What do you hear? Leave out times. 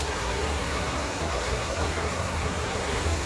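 Steady rush of flowing stream water, with a few faint clicks scattered through it.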